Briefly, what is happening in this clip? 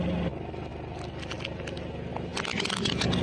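A car tyre rolling slowly over plastic objects, among them a plastic toy foam-dart blaster, crushing them: repeated sharp cracks and crackles of breaking plastic over the low steady hum of the car's engine, in several separate crushes.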